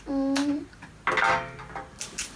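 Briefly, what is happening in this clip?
Scissors snipping and clicking at the tape on a small plastic slime tub, a few light clicks.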